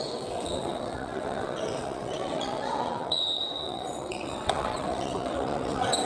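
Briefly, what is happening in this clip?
Family badminton rally in a gymnasium: a few sharp racket hits on the shuttle, short sneaker squeaks on the wooden floor, and a hubbub of many voices echoing around the hall.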